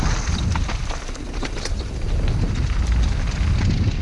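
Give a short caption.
Wind buffeting the rider-worn camera's microphone during a fast mountain-bike descent, a loud continuous low rumble, with tyres crunching over loose rock and scattered sharp rattles and clicks from the bike on the rough trail.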